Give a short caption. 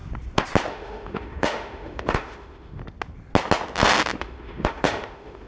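A Phantom Fireworks Strobing Energy 200 g cake firing off its shots.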